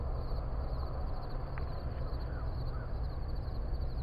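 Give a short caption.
Outdoor dawn ambience: a steady low rumble under a high, evenly pulsing insect chorus, with scattered bird calls.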